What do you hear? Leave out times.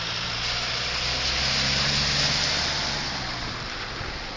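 An SUV driving through deep standing water on a flooded street.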